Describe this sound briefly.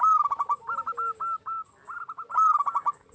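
Zebra dove (perkutut) cooing.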